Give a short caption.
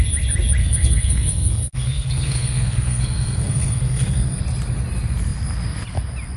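Woodland ambience.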